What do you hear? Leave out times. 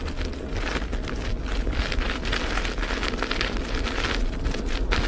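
Wheels crunching over a gravel trail surface in an uneven crackle, with a steady low rumble underneath.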